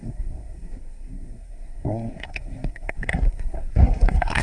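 Water gurgling and sloshing heard through a camera held just below the surface, with many sharp splashes and knocks. The splashing grows louder and busier from about two seconds in.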